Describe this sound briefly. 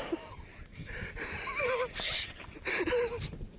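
People breathing hard in quick gasps, with a few shaky, wavering vocal sounds and fleece clothing rubbing against the microphone.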